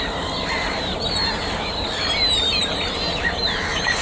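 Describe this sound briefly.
Mallard ducklings peeping.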